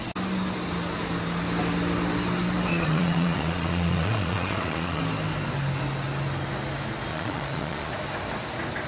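Street traffic: a heavy vehicle's engine drones past for several seconds, its pitch falling slowly, over a steady wash of road noise.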